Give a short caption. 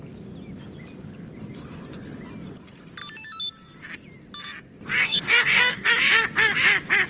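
Live decoy hen duck calling.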